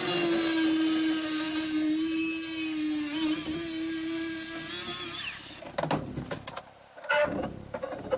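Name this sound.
angle grinder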